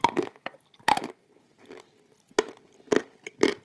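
Close-up crunching and chewing of crisp wafer bars: a series of sharp, crackling crunches as the wafer is bitten and broken between the teeth.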